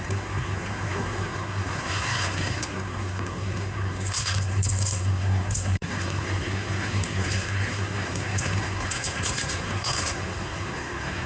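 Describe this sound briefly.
Soy-and-sugar sauce bubbling and sizzling around pork belly pieces in a nonstick pan as it reduces to a glaze, with sharp spitting crackles now and then. A steady low hum runs underneath.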